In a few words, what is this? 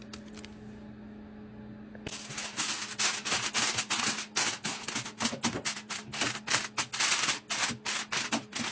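aluminium foil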